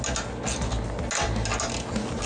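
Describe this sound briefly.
A 13 mm ratcheting wrench clicking in quick, irregular runs as a clamp nut on the seat post is tightened.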